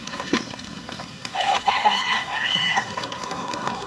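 A rooster crows once, a broken call about a second and a half long that starts about one and a half seconds in, over a light patter of rain drips.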